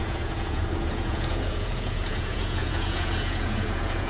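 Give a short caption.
Model steam locomotive running steadily round a small loop of track, its motor and wheels heard over a steady low rumble.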